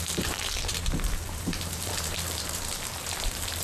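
Water running and fizzing into a muddy puddle of dry dirt: a steady crackling hiss with small pops and clicks, over a faint low hum.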